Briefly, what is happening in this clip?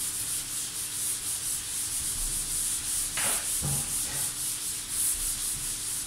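Felt whiteboard eraser wiping a whiteboard in repeated back-and-forth strokes, a faint rhythmic rubbing hiss.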